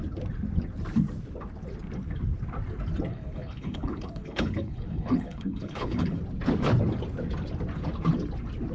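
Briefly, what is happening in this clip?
Wind noise on the microphone, coming in uneven gusts, with water lapping against a small boat's hull at sea.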